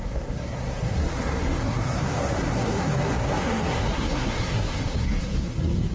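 Ocean surf: waves washing and breaking in a steady rush of water, swelling louder in the middle as a wave comes in.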